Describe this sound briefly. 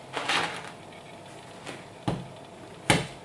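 Serrated bread knife sawing through the crust of a freshly baked white loaf on a wooden cutting board.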